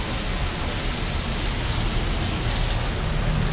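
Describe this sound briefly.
Model trains running on the layout's track: a steady rumbling hiss of wheels and motors.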